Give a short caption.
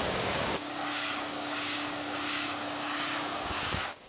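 Compressed air rushing from an air-compressor blow gun.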